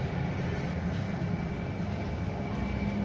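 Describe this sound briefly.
Steady airport apron noise: a low, even rumble with a faint high whine held over it, typical of jet engines and ground equipment running near the gates.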